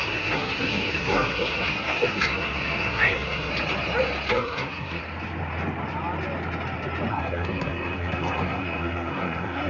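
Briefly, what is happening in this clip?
Crown CCH 106 rice combine harvester running, its engine a steady hum.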